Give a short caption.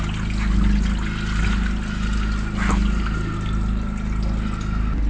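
Water trickling and splashing out of a Siemens front-loading washing machine's opened drain-pump filter onto a tiled floor as the filter is worked loose. A steady low hum runs underneath, with a few sharp clicks from handling the filter.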